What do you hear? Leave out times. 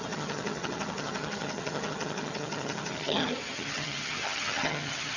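GLK700-6040 computer-controlled industrial pattern sewing machine stitching at a fast, even rate.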